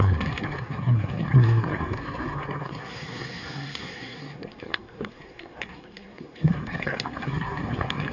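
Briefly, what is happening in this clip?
Underwater sound of a scuba diver breathing through a regulator.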